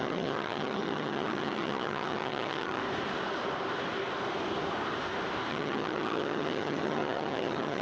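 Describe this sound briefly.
Airbus A330-300's two Rolls-Royce Trent 700 turbofan engines running steadily at taxi power, a loud, even jet noise with a faint steady hum beneath it.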